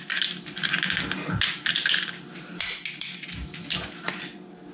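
Steamed crab shell cracking and snapping as a claw is broken open and picked apart, a scatter of sharp, crisp clicks and cracks that thin out near the end.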